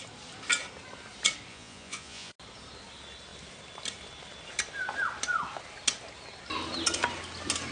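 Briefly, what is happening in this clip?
Metal spatula clinking and scraping against an iron kadai as daal puri fries in hot oil.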